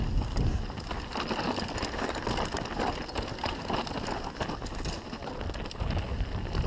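Canyon Strive enduro mountain bike descending rough rocky singletrack: tyres running over dirt and stones with a steady stream of sharp clicks and knocks from the chain and frame rattling over the bumps, under a constant low rumble of wind on the microphone.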